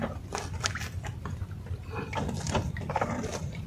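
Fishing net being hauled by hand into a small boat, with faint, irregular rustles and taps as it is pulled in and the fish are picked from the mesh.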